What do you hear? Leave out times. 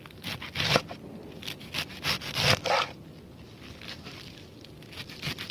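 A large kitchen knife chopping a bunch of fresh leafy herbs and green onions on a cutting board: quick runs of crisp cuts through the leaves and stalks, separated by short pauses.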